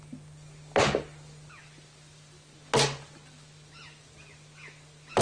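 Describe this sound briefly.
Axe chopping firewood.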